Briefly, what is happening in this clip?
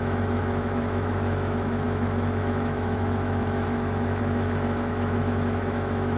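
A steady machine hum with several held tones, unchanging throughout, with a few faint ticks over it.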